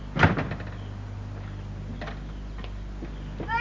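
A front door slammed shut: one loud bang just under half a second in. Near the end comes a short, high squeal that rises and falls in pitch.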